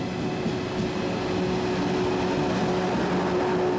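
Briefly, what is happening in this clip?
A JR 113 series electric train pulling into the station close by.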